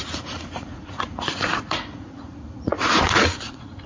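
Plastic-wrapped cat treat and its paper packaging crinkling and rustling as they are handled, with a sharp click about two seconds in and a louder rustle a little after three seconds.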